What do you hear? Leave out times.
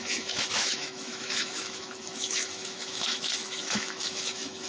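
Thin clear plastic bag crinkling and rustling as it is pulled off a hard goggles case.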